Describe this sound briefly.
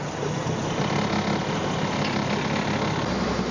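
Fishing boat's engine running steadily.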